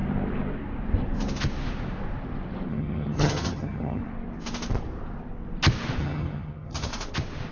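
Machine-gun fire in several short rapid bursts, with a single sharp shot between them, over a steady low drone and rumble: a staged World War II battle soundscape.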